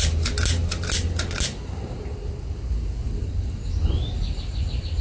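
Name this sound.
lighter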